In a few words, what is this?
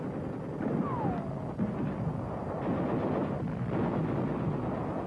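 gunfire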